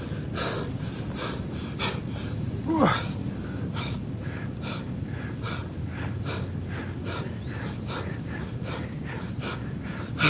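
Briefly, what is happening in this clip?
A man's heavy, quick breathing and gasping as he does push-ups, hard-pressed right after a run.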